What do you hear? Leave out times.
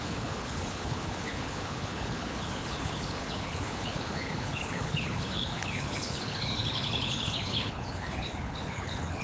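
Outdoor pond ambience.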